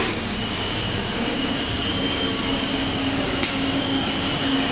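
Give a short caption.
Steady drone of waste-processing plant machinery.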